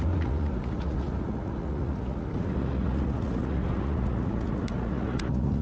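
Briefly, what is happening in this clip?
Steady low rumble of road and engine noise heard inside a car cabin while driving at speed.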